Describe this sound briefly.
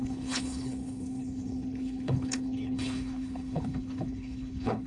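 Small fibreglass fishing boat on calm water: a steady low motor hum runs throughout, with water lapping at the hull and a few short knocks.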